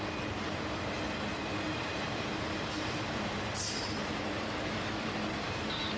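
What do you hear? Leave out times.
Freight train of enclosed autorack cars rolling past close by: a steady rumble and rattle of wheels on rail.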